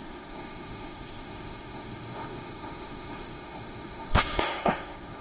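Air rifle firing a single shot about four seconds in: one sharp crack, then two faint knocks just after it. A steady, high-pitched insect drone runs underneath.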